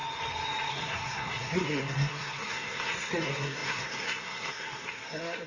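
Steady rushing outdoor noise of water at the shore, with a person's voice heard briefly a few times.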